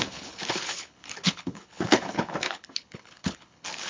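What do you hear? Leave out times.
Clear plastic bags crinkling and rustling in irregular bursts as bagged items are pulled out of a cardboard box and laid down.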